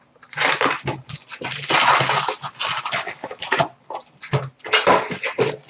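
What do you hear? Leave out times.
Hockey card box packaging and pack wrappers being handled and torn open: irregular crinkling, rustling and tearing.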